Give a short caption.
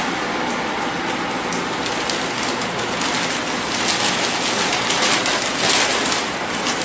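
Plastic bags crinkling and rustling as they are pulled out of a tote bag and bundled in the arms, in irregular crackles over a steady hiss.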